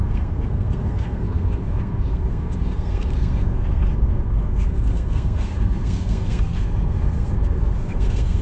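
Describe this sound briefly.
Steady low rumble of a car engine idling, heard inside the car's cabin, with faint scattered crackles over it.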